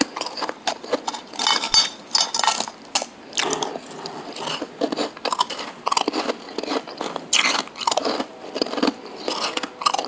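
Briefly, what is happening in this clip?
Close-up chewing and crunching of soft, fluffy shaved ice: irregular runs of crisp crunches with a few short pauses.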